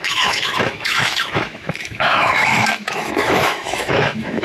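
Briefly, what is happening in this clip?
Close-miked crunching of frozen pink sweet ice, many sharp cracks as the chunks are bitten and chewed, mixed with wet slurping and sucking at the melting pieces.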